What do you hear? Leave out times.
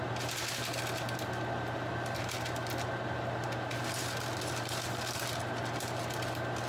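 Silicone spatula scraping cooked isomalt out of a stainless steel saucepan: irregular bursts of scrapes and light taps against the metal.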